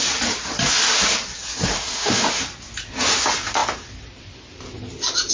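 Cardboard Nike shoebox being handled and its lid worked open: rustling of packaging with a sharp knock about half a second in and a few lighter clicks, quieter toward the end.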